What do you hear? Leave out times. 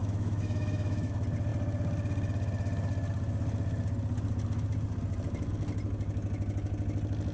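Side-by-side utility vehicle's engine running steadily under way, with squeaks and rattles from the chassis.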